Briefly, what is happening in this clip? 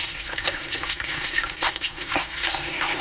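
Water splashing and dribbling as a small fish is released by hand into still water.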